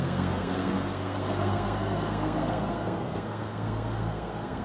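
A steady low mechanical hum over a constant noise, with a few higher overtones that fade after the first few seconds.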